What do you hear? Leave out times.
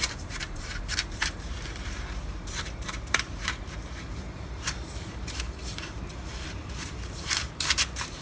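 Plastic spoon scraping and clicking against the inside of a paper cup while a thick mixture is stirred and mashed. The quick scrapes come in two spells.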